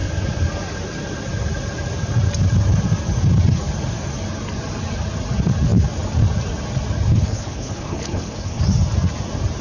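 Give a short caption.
Outdoor ambience.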